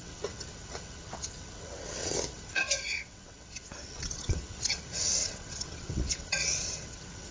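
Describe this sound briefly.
Metal spoon and fork clinking and scraping against a ceramic plate and soup bowl while eating, in short irregular clicks.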